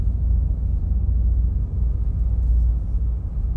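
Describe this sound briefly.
Small passenger ferry under way: a steady low rumble of its engine and of the water rushing along the hull, heard inside the passenger cabin.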